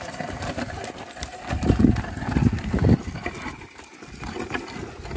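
A yoked pair of oxen ploughing dry hillside soil: hooves tread and a wooden plough scrapes and rustles through the earth, with a cluster of heavy low thuds between about one and a half and three seconds in.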